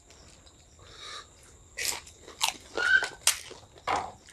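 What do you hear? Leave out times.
Phuchka (pani puri) shells being bitten and chewed: scattered crunches and mouth sounds.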